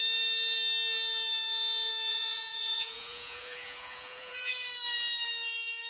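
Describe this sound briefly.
Dremel rotary tool with a drill bit running at high speed with a steady, high whine as it cuts into the plastic valve cover around an old spark plug tube gasket.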